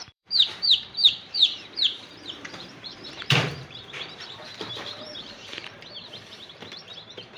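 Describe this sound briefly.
Newly hatched chicks peeping, many short, high, falling calls over one another.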